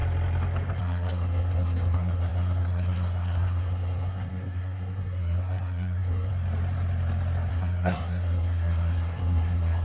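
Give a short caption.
Diesel engines of a dump truck and a small Komatsu D20P bulldozer running steadily with a strong low hum, as the truck tips its load of soil and rock.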